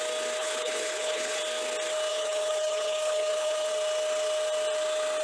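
450 W oscillating spindle-and-belt sander running with a steady hum while a wooden board is sanded against its spinning drum. The sound cuts off abruptly near the end.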